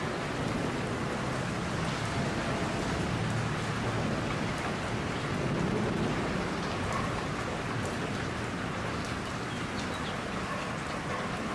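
Steady, dense rainfall with a low rumble of thunder swelling about halfway through.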